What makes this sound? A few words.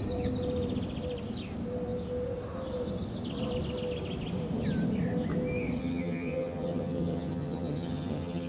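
birds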